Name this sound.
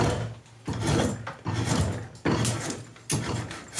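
rasp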